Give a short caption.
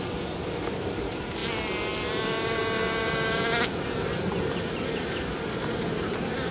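Minnesota Hygienic honey bees buzzing in flight close by. Individual bees pass near several times, their buzz swelling and fading over a steady background hum.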